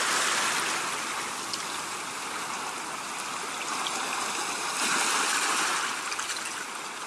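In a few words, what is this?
waves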